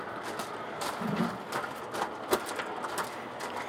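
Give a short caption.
O gauge model goods train running on the layout's track: a steady rolling noise with irregular small clicks and ticks from the wheels and rolling stock.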